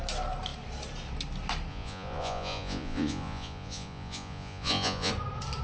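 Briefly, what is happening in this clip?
Steel ladle clinking and scraping against a steel mixing bowl as thick uttapam batter is stirred, with a few scattered sharp clicks.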